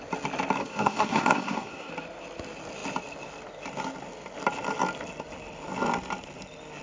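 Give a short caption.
Flymo 1200R robotic lawnmower running as it climbs a steep grass slope on screw-spiked wheels, with a steady motor whine.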